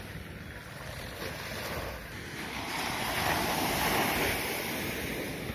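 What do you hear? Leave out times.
Small sea waves breaking and washing up a sandy beach.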